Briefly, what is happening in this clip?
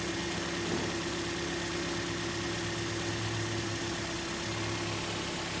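Toyota 2ZR 1.8-litre four-cylinder engine of a 2011 Corolla idling steadily.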